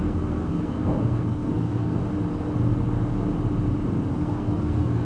berlin, lafayette building, parking area
soundmap d: social ambiences/ listen to the people - in & outdoor nearfield recordings
Berlin, Germany, 20 May 2009